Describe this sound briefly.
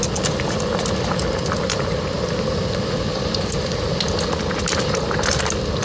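Goat meat simmering in a thick soy-and-Coca-Cola sauce in a steel wok on a portable gas stove, with metal tongs clicking and scraping against the wok as the meat is turned. Scattered sharp clicks sit over a steady low rush.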